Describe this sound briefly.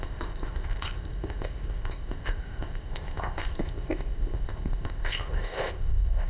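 A person chewing a mouthful of stir-fried instant noodles: irregular wet mouth clicks and smacks.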